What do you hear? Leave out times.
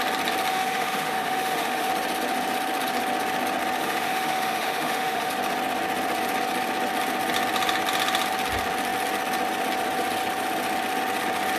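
Super 8 film projector running: a steady mechanical clatter with a constant whining tone.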